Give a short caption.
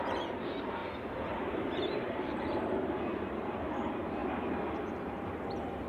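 Qantas Airbus A330-300 jet airliner's twin turbofans on final approach to land, a steady jet rumble.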